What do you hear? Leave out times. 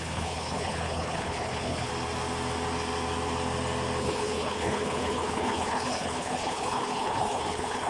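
Tractor engine running steadily while working, most likely pulling a no-till seeder.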